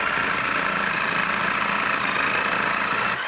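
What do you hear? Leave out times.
Restored electric jigsaw cutting a laminated wooden board.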